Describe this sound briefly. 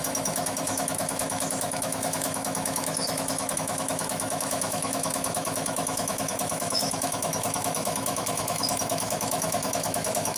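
Corn tube snack extruder (DSC-3500) running steadily while its rotary cutter spins at the die, slicing the corn-grit extrudate into rings: a fast, even mechanical rattle over a steady hum.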